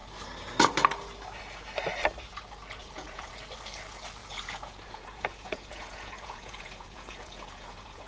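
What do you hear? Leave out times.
Garden hose spraying water onto a metal panel, rinsing off caustic paint stripper and loosened paint.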